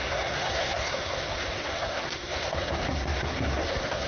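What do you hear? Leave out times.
Bull-driven Persian wheel (rahat) turning: its iron gearing and bucket wheel clatter and knock steadily and unevenly.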